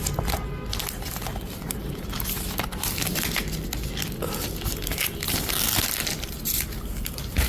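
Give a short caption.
Clear plastic wrapping crinkling and rustling as album photocards and inserts are handled and unpacked, with scattered small clicks and taps.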